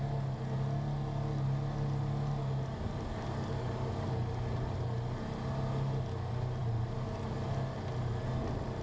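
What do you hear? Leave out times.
Polaris RZR 900 side-by-side's twin-cylinder engine running under way, heard from inside the cab, its pitch shifting up and down as the throttle changes.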